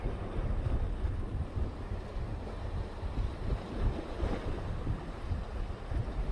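Wind buffeting the camera microphone in heavy gusts over sea waves washing against shore rocks.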